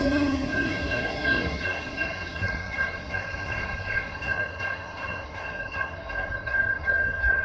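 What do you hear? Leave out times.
Grade-crossing warning bell ringing in a quick, steady rhythm while the last cars of a freight train rumble past and fade away.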